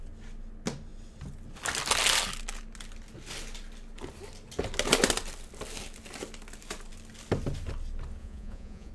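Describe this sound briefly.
Cellophane shrink-wrap being torn and pulled off a Topps Museum Collection card box and crumpled by gloved hands.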